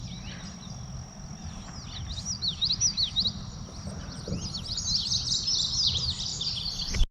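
Songbirds chirping and singing in quick repeated phrases over a steady high insect drone, with a low rumble underneath; the bird calls are busiest a little past the middle.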